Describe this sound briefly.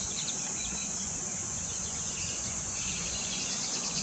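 Insects chirring steadily in a high, unbroken band, with scattered short bird chirps.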